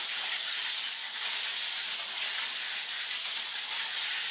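Two Tamiya Mini 4WD cars racing around a plastic track: a steady, high-pitched whir from their small electric motors and gears running at full speed.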